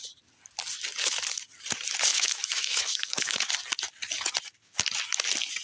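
Plastic candy wrappers crinkling and crackling as a handful of Cow Tales packages is handled, in a near-continuous run with short breaks about half a second in and again near the end.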